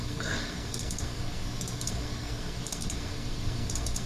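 Clicking at a computer desk: short clusters of three or four quick clicks about once a second, over a steady low hum.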